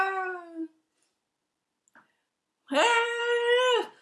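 A woman's voice wailing long, held open-mouthed vowels: one note that fades out just under a second in, then after a pause a second, higher note from about three seconds in that cuts off at the end.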